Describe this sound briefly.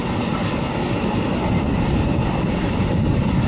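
Freight train of loaded double-deck car-carrier wagons rolling past at steady speed, with a continuous rumble and clatter of wheels on rail.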